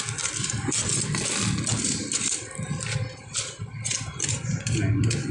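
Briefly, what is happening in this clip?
Hand tool digging into soil around an ube (purple yam) tuber: irregular scrapes and sharp knocks in the dirt.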